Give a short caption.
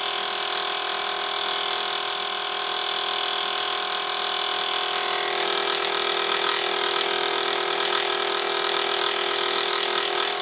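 Milling machine running with a homemade dovetail cutter cutting the cast iron cross slide.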